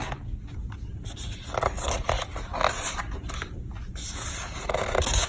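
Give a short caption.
Pages of a large hardcover book being turned by hand one after another, each turn a brief papery swish and rustle, at an irregular pace with a few soft taps.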